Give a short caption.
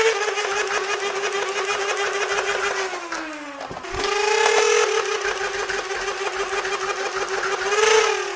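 Nerf Rapidstrike blaster with stock flywheel motors on three IMR batteries, revving and firing darts in full auto over the rapid clatter of its pusher.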